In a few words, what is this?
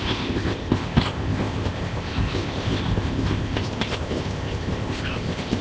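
diesel locomotive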